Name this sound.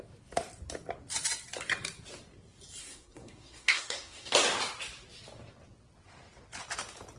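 glitter pouring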